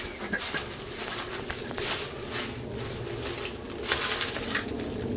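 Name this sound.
footsteps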